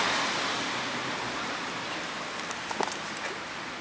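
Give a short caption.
A car passing on the road.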